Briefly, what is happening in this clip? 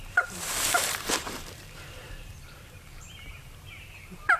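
Wild turkeys gobbling in loud, sharp bouts.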